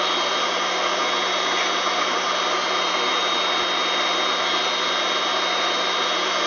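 Laser cutter running as it cuts a pattern into a thin wooden sheet: a steady hiss of air and fans with a constant low hum and a faint, steady high whine.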